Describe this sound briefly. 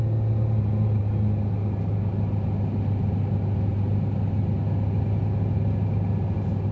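Rear-mounted Scania DC13 diesel engine of a Scania K360 coach, heard from inside the coach as it drives. The engine runs steadily under load.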